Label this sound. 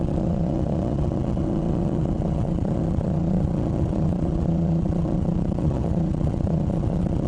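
motorcycle engine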